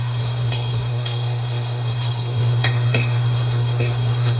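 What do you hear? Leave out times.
Strings of an electric guitar plucked up at the headstock, giving short, high, tinkly pings, about ten of them spaced unevenly, over a steady low hum.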